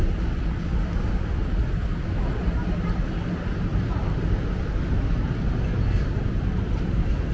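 Steady low rumble of city street background noise, even throughout with no distinct events.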